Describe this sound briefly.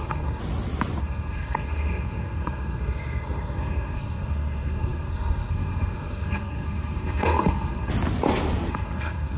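Tennis ball being hit with rackets and bouncing on a hard court.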